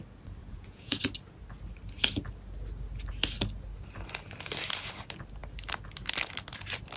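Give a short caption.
Hands handling photocards and clear plastic packaging.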